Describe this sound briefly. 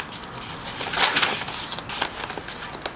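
Paper pages of a handmade journal being turned and handled: a string of short rustles and crinkles.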